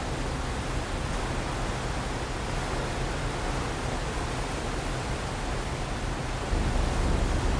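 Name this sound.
ship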